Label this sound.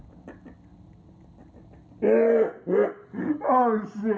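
voice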